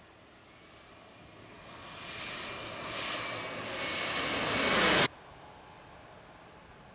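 Embraer E170 airliner flying low overhead on final approach, its CF34 turbofan engines whining. The noise swells steadily to a loud peak, then cuts off sharply a little over four and a half seconds in, leaving a quieter steady rush.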